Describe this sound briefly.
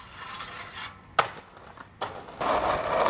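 Skateboards rolling over pavement and concrete, wheels grinding along in long stretches. Sharp clacks from boards popping and landing come many times throughout.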